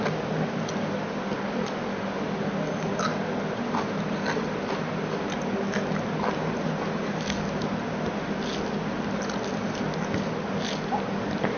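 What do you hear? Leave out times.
Close-miked chewing and wet mouth clicks of a person eating spicy snail curry with rice by hand, scattered short clicks over a steady low hum.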